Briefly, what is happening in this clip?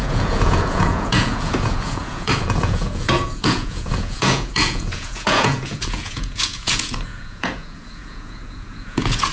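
Scattered clicks and knocks of kitchen work on a glass tabletop.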